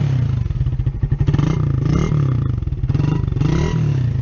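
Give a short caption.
Suzuki Raider 150 single-cylinder four-stroke engine breathing through a big-elbow Tsukigi header and stock muffler. It idles steadily.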